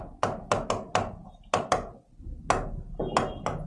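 Chalk tapping on a chalkboard as letters are written: a quick, irregular run of faint, short taps, roughly three or four a second.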